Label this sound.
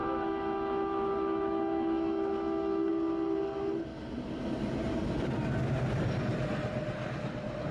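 train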